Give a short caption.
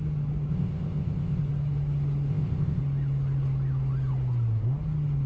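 Honda Civic Type R EP3's four-cylinder engine heard from inside the cabin on the highway, with a loud drone.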